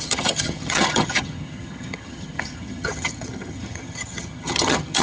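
Hard plastic clicks and clunks of a 107A toner cartridge being gripped and worked loose inside an HP LaserJet MFP 135a laser printer: a burst of clicks at the start, a sharp knock about half a second in, and another cluster of knocks about four and a half seconds in.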